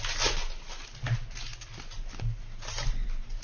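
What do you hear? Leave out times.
Hockey card packs being torn open and the cards handled: irregular bursts of wrapper tearing and crinkling and cards rustling, over a low steady hum.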